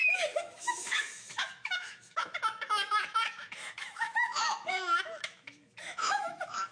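Baby laughing in repeated bursts of belly laughs and giggles.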